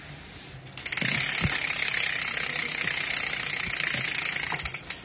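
Mountain-bike rear freehub buzzing with rapid pawl clicks as the spun wheel coasts. It starts suddenly about a second in and breaks into a few separate clicks near the end.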